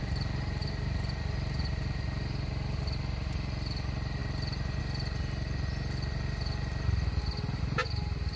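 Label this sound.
insect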